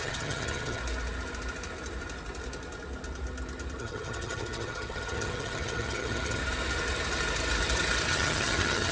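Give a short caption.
Upside-down bicycle's rear wheel and homemade spring-loaded cassette gear shifter spinning fast: a steady mechanical whirring with a high whine.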